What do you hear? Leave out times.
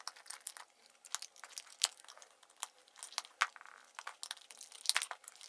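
Plastic telephone handset being taken apart by hand: scattered clicks, scrapes and creaks of plastic and a screwdriver.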